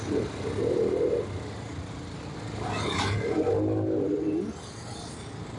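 Motorcycle engines running and revving in a packed street traffic jam, a steady low rumble, with a brief clatter about three seconds in.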